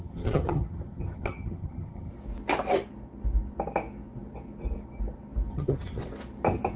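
Ceramic mugs being set down on a wooden table and stacked on one another: irregular knocks and clinks as each mug touches the wood or another mug.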